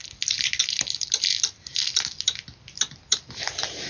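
Irregular light clicks and taps, several a second, from a phone being handled.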